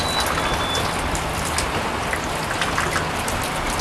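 Light rain pattering steadily, with many small scattered drips and ticks. A faint thin high whistle sounds twice in the first second.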